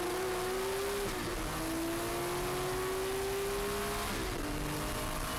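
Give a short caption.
Porsche 935 'Moby Dick' race car's turbocharged flat-six heard from inside the cockpit at race speed.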